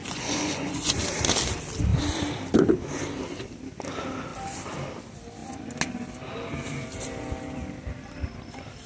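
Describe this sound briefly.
Leaves and branches of a lime tree rustling, with scattered twig snaps and clicks, as limes are picked by hand.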